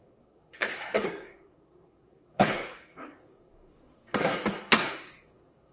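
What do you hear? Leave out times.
Produce and clear plastic storage containers being handled and set onto refrigerator shelves: a series of light knocks, taps and clunks of plastic.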